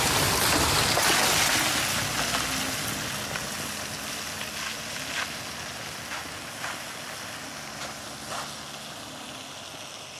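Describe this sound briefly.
A vehicle passing on a wet dirt road.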